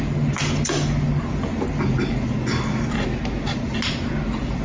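Scattered short clicks and light taps from drinking out of a plastic water bottle and handling fried food, over a low steady hum.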